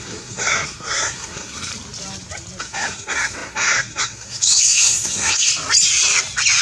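Macaques calling in short, harsh, repeated squeals, about two or three a second, growing denser and louder about four seconds in.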